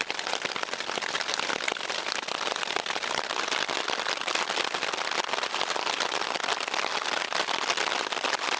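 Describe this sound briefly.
Hail and heavy rain drumming on a tarp overhead, heard from underneath as a loud, dense, unbroken clatter.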